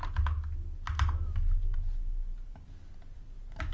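Typing on a computer keyboard: short bursts of keystrokes separated by pauses.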